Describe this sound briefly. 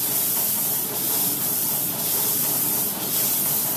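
Crown narrow-gauge live-steam locomotive under way, heard from the cab.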